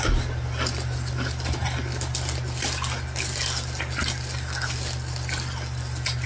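A steady low hum with a few short, sharp clicks and small mouth or movement noises close to the microphone.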